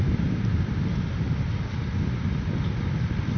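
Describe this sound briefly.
Wind buffeting the microphone outdoors, a steady low rumble.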